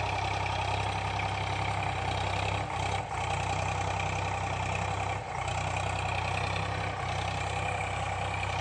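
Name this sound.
tractor engine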